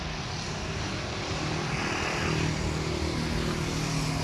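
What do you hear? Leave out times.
Road traffic.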